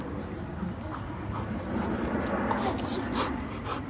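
A dog making sounds close by as it plays with a ball, with a few short, sharp noises in the second half.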